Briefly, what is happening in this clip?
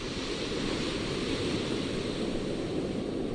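Surf breaking and washing up a pebble beach.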